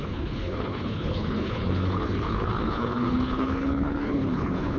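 Motorcycle engine running as the bike rides through traffic, its pitch rising in a rev about two to four seconds in.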